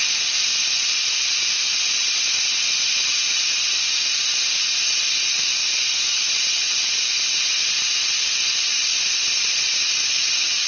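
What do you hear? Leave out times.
Vertical milling machine cutting a slot with a 1/8-inch end mill: a steady high-pitched hiss.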